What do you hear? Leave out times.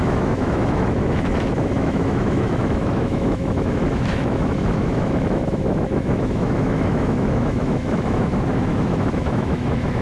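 Motorcycle engine running at a steady cruising speed, its drone holding one pitch, under heavy wind noise on the microphone.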